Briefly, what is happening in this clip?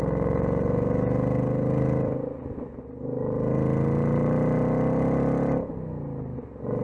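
2024 Ford Mustang's 5.0-litre V8 accelerating hard in several pulls, its pitch climbing through each one, with short dips in pitch and loudness between pulls, as at gear changes.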